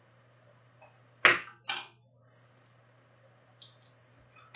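Two sharp clicks about half a second apart, then a few lighter ticks near the end: small hard objects handled on a tabletop.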